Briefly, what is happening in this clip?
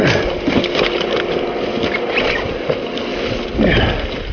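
Mud and muddy water sloshing around a motorcycle's wheel sunk in a mud hole.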